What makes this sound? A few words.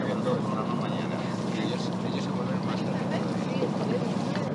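boat engine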